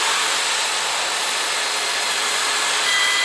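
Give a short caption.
A sycamore workpiece spinning on a wood lathe being worked.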